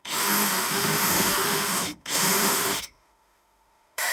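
Cordless drill with a 1/4-inch bit drilling out a plastic rivet that holds a factory door speaker. It runs for about two seconds, stops briefly, runs again for just under a second, falls quiet, then starts again briefly near the end, each run whining up to speed.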